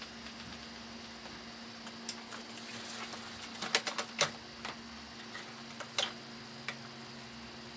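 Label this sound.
toy cash register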